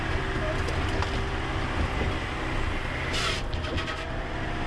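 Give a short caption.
Bells 4000 firewood processor running, heard from inside its cab.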